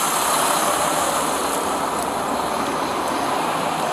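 Fire truck's engine idling steadily close by, easing off slightly as the camera moves away from it.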